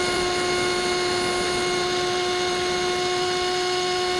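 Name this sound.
electric motor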